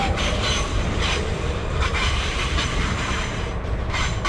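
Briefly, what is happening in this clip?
Electric multiple unit rolling slowly along the platform, braking: steady wheel-on-rail noise with a string of uneven clacks.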